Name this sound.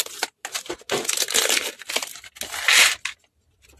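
plastic packet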